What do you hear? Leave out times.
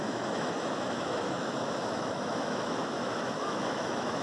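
Waterfall and rocky stream cascades rushing steadily: a constant, even noise of falling water with no let-up.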